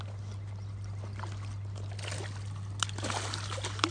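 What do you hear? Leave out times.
Water sloshing and trickling at a rocky river's edge, with scattered light clicks and a steady low hum underneath.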